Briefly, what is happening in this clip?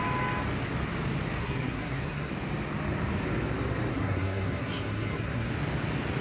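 Diesel coach engines running with traffic noise, steady throughout.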